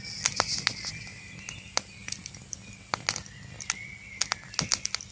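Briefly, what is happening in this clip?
Wood campfire crackling, with sharp irregular pops from the burning sticks over a low rush of flame.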